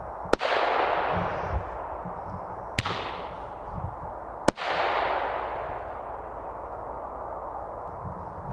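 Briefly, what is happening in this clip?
Twin-shot roman candles firing: sharp reports in five pairs.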